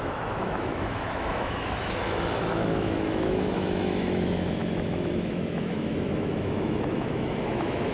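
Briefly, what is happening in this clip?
Wind rushing over the microphone of a chest-mounted action camera on an electric scooter moving through city traffic.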